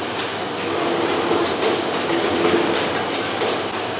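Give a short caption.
PKC-800 two-step book case making machine running: a steady mechanical clatter and hum.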